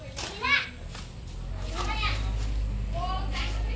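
Children's voices calling out and chattering in high, sweeping tones, the loudest cry about half a second in, over a steady low rumble that sets in about a second in.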